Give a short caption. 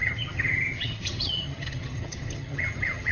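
Wild birds singing and calling.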